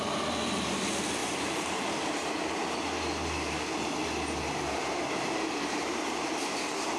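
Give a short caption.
A Thai passenger train running through a station at speed without stopping.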